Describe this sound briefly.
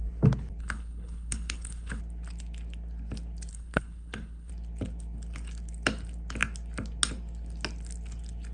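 Kitchen prep handling sounds over a steady low hum: scattered clicks and knocks of a spoon, glass and ceramic dishes on a tabletop.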